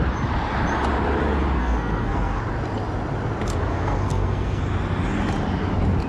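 Drop-bar bicycle rolling fast over concrete paving tiles: a steady rumble of tyre and wind noise, with scattered light rattles and clicks.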